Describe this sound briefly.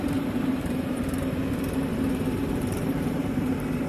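Diesel engines running steadily.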